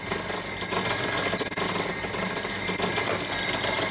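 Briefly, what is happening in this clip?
Bench drill press running, its bit boring through Tasmanian oak hardwood.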